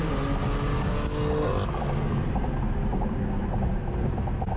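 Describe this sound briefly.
BMW F80 M3 Competition's twin-turbo straight-six, tuned to about 470 hp, pulling through the gears.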